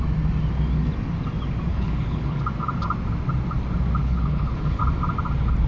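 A bird chattering in quick runs of short, repeated calls, densest about two and a half seconds in and again near the end, over a steady low rumble.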